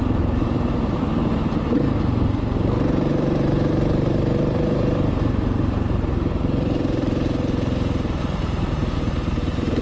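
KTM 450 EXC's single-cylinder four-stroke engine running as the bike rides along at road speed, its note rising and falling a few times with the throttle.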